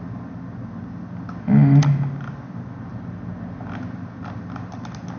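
Scattered computer mouse clicks, a few spread out and then several in quick succession near the end, over a steady low background hum. A brief vocal sound about one and a half seconds in is the loudest thing.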